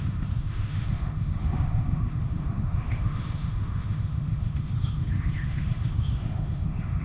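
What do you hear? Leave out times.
Insect chorus, a steady high trilling, over a low rumble.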